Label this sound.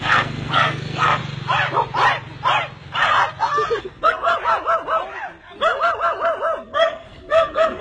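dog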